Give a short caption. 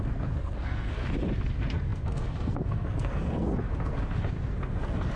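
Strong wind buffeting a helmet camera's microphone as a mountain bike rolls down a dry, gravelly dirt trail, with frequent knocks and rattles from the tyres and bike over the rough ground.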